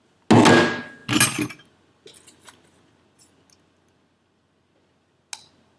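Metal objects clattering down on a hard surface: a loud clank with a brief metallic ring, a second clatter about a second later, then a few light ticks and a single small click near the end.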